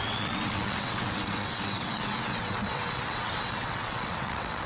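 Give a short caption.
80 mm electric ducted fan of a Freewing Mirage 2000 RC jet whining at high throttle as the model flies fast passes.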